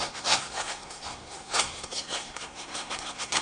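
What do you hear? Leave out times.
Large knife sawing through a block of polystyrene foam in short, irregular scratchy strokes, cutting a sprue at an angle.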